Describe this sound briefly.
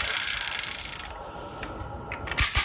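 Small clicks and knocks of die-cast toy cars and their plastic parts being handled.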